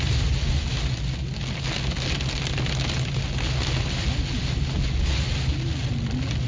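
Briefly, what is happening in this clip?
Heavy rain falling on a car's windshield and body, heard from inside the moving car over a steady low rumble of the car on the road.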